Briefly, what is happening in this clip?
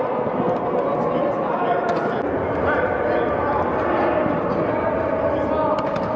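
Many voices talking and calling at once, too mixed to make out words.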